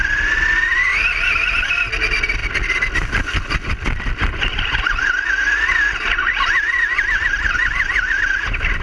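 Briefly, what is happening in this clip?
Traxxas Rustler RC car's motor and drivetrain whining, the pitch rising and falling again and again as the throttle changes, over a steady low rumble from the wheels and the ride.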